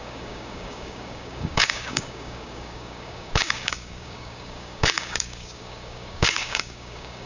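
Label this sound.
airsoft pistol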